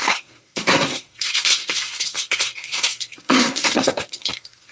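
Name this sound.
foil wrapper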